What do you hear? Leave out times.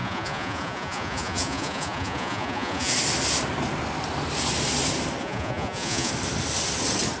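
Outdoor city ambience.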